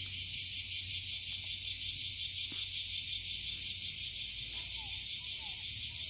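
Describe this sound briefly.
Chorus of summer insects.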